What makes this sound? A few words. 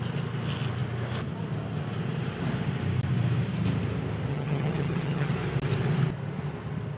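engine drone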